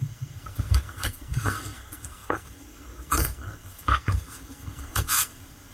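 Small craft scissors snipping double-sided tape: several faint, separate snips about a second apart, with light rustling as the tape is handled.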